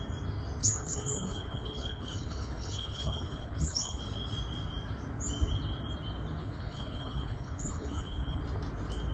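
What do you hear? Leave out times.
GEC CS/78/Q 1400 mm ceiling fan running steadily with a low hum and the bearing noise it has always had, from worn bearings, under constant bird chirping.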